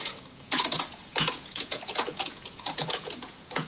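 Typing on a computer keyboard: an irregular run of keystroke clicks that starts a little under a second in.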